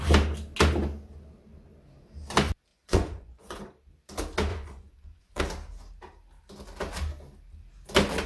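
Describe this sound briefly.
Kitchen knife dicing peeled potatoes into small cubes on a thin plastic cutting board laid on a stainless steel counter: irregular clusters of sharp knocks, each with a dull thud from the counter, separated by short pauses.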